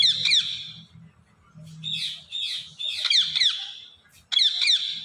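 Indian ringneck parrot giving several short bursts of rapid chirping, squawky calls, each made of quick falling notes, with brief pauses between the bursts.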